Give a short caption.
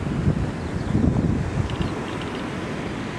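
Wind buffeting the microphone in gusts over a steady wash of sea surf breaking on the rocks below.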